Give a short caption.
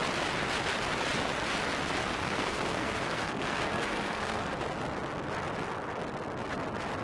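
KLM Airbus A330 jet engines on final approach with the landing gear down, passing low overhead: a steady loud jet roar.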